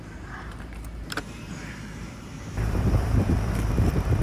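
Outdoor air-conditioning condenser unit of an almost 30-year-old system running close up: a loud, steady low hum with rough air noise on top that comes in abruptly about three seconds in. Before that, a quieter rumble and a single click.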